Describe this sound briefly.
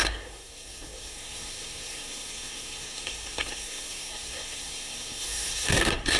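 Pneumatic air hammer hammering the brake anchor pins out of a heavy truck's front axle brake spider.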